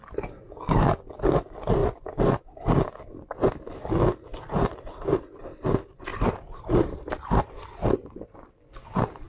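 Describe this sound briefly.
Close-up crunching and chewing of small frozen sweet ice treats: a fast run of sharp crunches, broken by a couple of short pauses.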